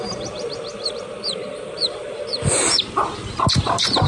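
A chick peeping in short, high, falling chirps, several a second, which die away about halfway through. In the second half comes a run of sharp knocks and scuffs, the loudest sounds here.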